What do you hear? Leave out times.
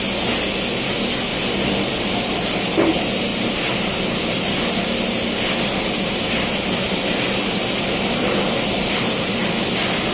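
Steady machinery noise of a ship's engine room, an even hiss with a low hum underneath.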